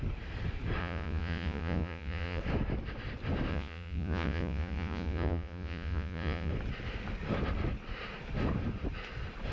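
Mountain bike riding fast down a dirt trail, heard from the rider's own camera: a loud, steady rumble of tyres over the ground and wind on the microphone, with frequent knocks and rattles as the bike goes over bumps.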